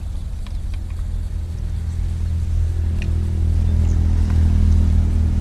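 Low, steady engine hum from a motor somewhere off, growing louder about three seconds in.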